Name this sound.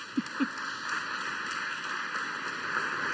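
applause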